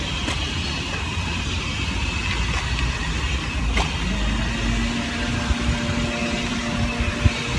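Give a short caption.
A distant motor vehicle's engine running over a low outdoor rumble.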